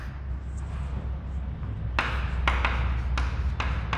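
Chalk writing on a chalkboard: short scratchy taps and strokes, about three a second, starting a little past halfway through. A low steady hum runs underneath.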